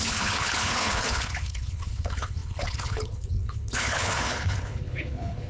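Water sloshing and splashing: a burst lasting about a second and a half, then a shorter one about four seconds in, with a few small clicks between, over a low steady rumble.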